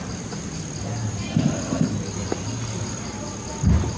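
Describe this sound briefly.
Outdoor ambience with a steady, high, slightly pulsing insect trill throughout.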